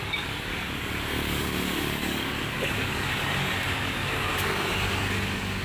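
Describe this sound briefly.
Street traffic.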